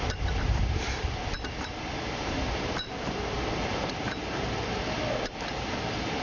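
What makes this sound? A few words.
knife chopping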